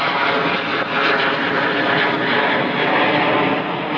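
Twin-engine jet airliner on final approach, its jet engines running as a loud, steady rush with a faint whine. The level swells and eases slightly.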